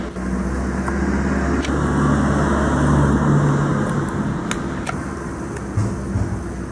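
Low background rumble with a steady hum, swelling about two and a half seconds in and then easing off, with a few faint clicks.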